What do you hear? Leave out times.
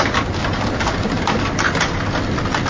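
Steady rain during a thunderstorm, with many sharp, irregular ticks of drops striking a hard surface.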